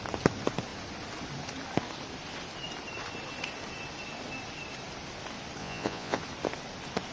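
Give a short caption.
Steady rain with many large drops striking close by in sharp, irregular taps that stand out above the hiss.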